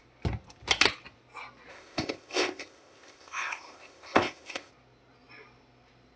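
Handling noise in a kitchen: about five irregular sharp knocks and clacks, with light rustling between them.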